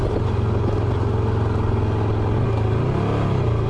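Ducati motorcycle engine running steadily while riding a gravel track, heard from a camera mounted on the bike. The pitch rises briefly about three seconds in as the throttle opens, then settles.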